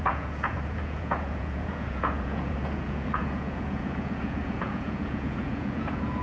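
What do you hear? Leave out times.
Class 56 diesel locomotive running with a train of empty fly ash wagons.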